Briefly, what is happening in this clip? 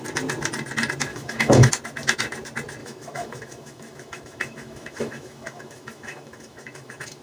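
Handling noise from a stainless steel faucet and its fittings: sharp clicks and knocks of metal parts.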